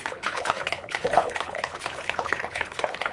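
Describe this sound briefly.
Whisk with black plastic wires beating a liquid egg and condensed-milk custard in a glass bowl: quick ticking of the wires on the glass with sloshing.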